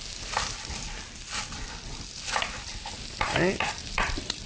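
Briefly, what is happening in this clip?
Knife blades tapping and clicking on wooden cutting boards at irregular intervals as green onions are sliced, with a faint frying sizzle from sausage browning in a wok underneath.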